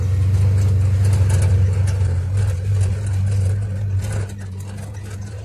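Engine of a side-by-side utility vehicle running as it drives along a muddy dirt track, heard from inside the cab with light rattles. The engine note eases off about four and a half seconds in.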